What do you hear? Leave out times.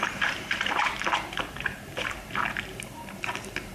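Coconut oil being swished around a closed mouth for oil pulling: soft, irregular mouth clicks and smacks from the cheeks and tongue.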